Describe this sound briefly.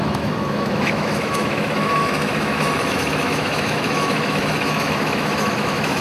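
A vehicle engine running steadily under a repeating high-pitched beep, typical of a reversing alarm.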